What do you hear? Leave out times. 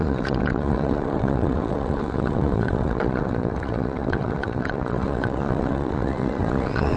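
Steady wind and road noise from a ride along a paved road, with scattered small clicks and rattles.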